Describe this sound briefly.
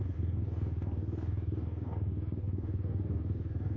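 Single-cylinder four-stroke engine of a Honda TRX450R quad under way. Its pitch rises and falls again and again as the throttle is opened and closed, with short sharp drops between pulls.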